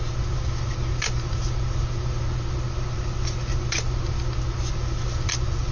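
Steady low hum with three faint, short clicks of trading cards being slid and flicked through by hand.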